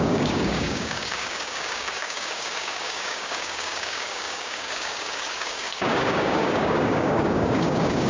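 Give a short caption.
Thunderstorm: rain falling steadily while thunder rumbles.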